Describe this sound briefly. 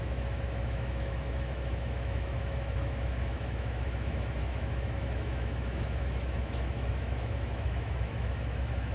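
School bus engine idling steadily, a low even rumble.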